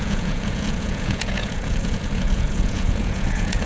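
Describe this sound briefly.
Wind buffeting the microphone of a camera riding on a bicycle climbing a road, a steady low rumble.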